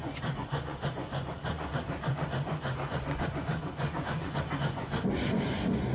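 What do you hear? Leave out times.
Steam locomotive working hard, a quick, even run of exhaust beats with steam hiss that grows steadily louder.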